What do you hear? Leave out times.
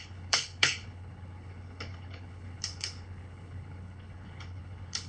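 Sharp clicks of hand tools working the steering stem bolts during a headset bearing adjustment on a Sur Ron Light Bee electric dirt bike.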